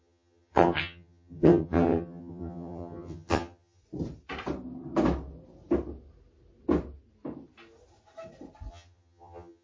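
Pool shot on a small 6 ft table: the cue tip strikes the cue ball, a sharp click of ball on ball, and the balls roll across the cloth. After that comes a string of hard knocks and thuds as the potted ball drops into a pocket and knocks around inside the table.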